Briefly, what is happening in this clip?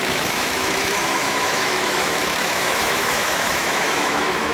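Several motorcycle engines idling together, a steady, loud mechanical drone.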